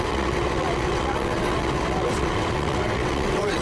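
Steady city street noise, mostly traffic rumble, with faint voices underneath.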